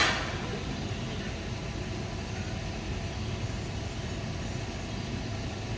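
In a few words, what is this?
hammer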